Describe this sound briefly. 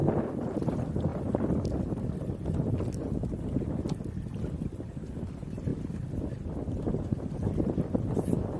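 Wind buffeting the microphone on a small inflatable boat, a steady rough rush.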